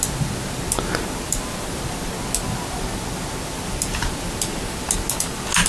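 Computer mouse clicking: about a dozen sharp, irregular clicks, bunched near the end, with the loudest one just before the end.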